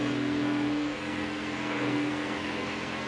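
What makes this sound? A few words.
machine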